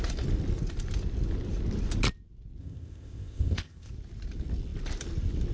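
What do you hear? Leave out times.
Downhill mountain bike rattling over a dirt trail at speed, with wind buffeting the helmet camera's microphone.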